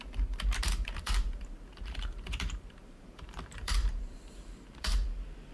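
Typing on a computer keyboard: irregular keystrokes in short runs, with a few louder single key strikes in the second half.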